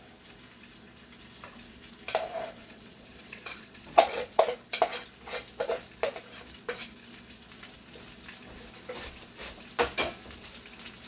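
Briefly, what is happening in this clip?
Cooked rice frying in a pan on a gas stove.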